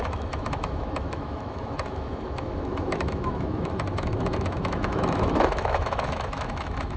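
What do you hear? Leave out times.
Running noise of a train heard from inside the passenger car: a steady low rumble with dense, rapid clicking and rattling, swelling a few times.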